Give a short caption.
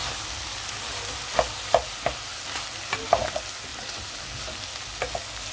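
Beef cubes and tomato wedges sizzling steadily in a frying pan while being stirred.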